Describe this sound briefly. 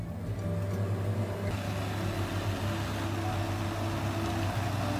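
Water boiling in a saucepan on an induction cooktop.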